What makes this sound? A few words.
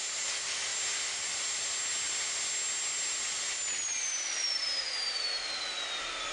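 cut-off saw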